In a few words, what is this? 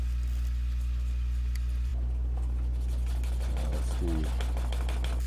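leather burnisher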